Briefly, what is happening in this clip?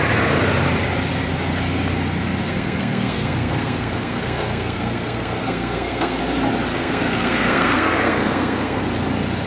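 Steady low engine rumble of motor traffic.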